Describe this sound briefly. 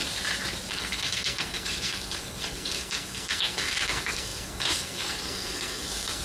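Shiny wetlook catsuit fabric rustling and crinkling as a belt is worked around the waist and fastened, in irregular light scrapes.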